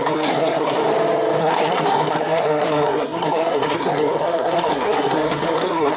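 Brother ScanNCut cutting machine cutting vinyl: a steady motor whine that steps between pitches as the blade carriage travels and the mat is fed back and forth, with light clicks. It is re-cutting the same design along the same path because the first pass did not cut cleanly through the vinyl.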